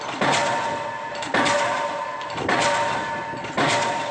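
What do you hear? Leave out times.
Diesel pile hammer driving a precast spun concrete pile.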